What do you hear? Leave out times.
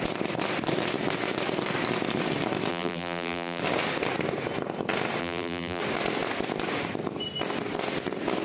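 Firecrackers bursting on a street, a dense, rapid run of bangs and crackles that goes on without a break.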